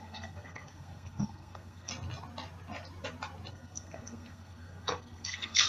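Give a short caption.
Hands handling a paper craft piece covered in clear tape: faint scattered clicks and rustles.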